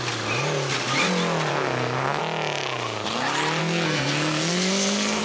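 Lancia Delta Integrale rally car's turbocharged four-cylinder engine working through a corner at stage speed, its revs rising and falling again and again with braking, gear changes and acceleration. The pitch dips low about two and a half seconds in, then climbs and holds higher near the end.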